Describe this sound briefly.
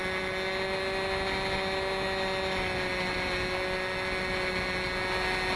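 The two-stroke glow engine of an RC Telemaster model plane runs in flight, heard close up from a camera on the airframe.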